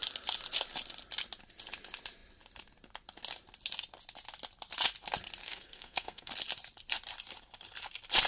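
A foil trading-card pack wrapper crinkling in the hands and being torn open: a dense run of crackles and rustles, loudest near the end.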